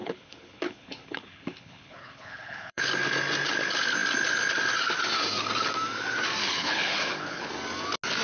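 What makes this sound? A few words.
juicer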